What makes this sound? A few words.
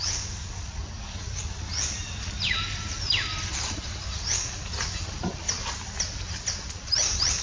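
animal chirps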